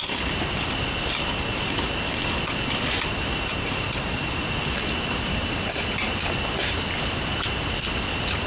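Spoon clicking and scraping against a plate in a few scattered light taps, over a steady high-pitched chirring of night insects.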